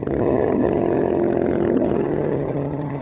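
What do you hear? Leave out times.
Dirt bike engines idling with a fast, even firing beat, blipped a few times.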